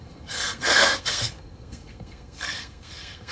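A person's gasping breaths: three sharp breaths in quick succession about half a second in, then two more near the end.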